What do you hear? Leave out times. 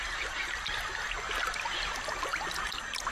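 Water trickling and lapping, with many small splashes, as a green anaconda swims through shallow river water.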